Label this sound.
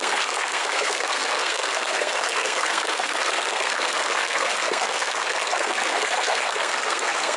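aquarium water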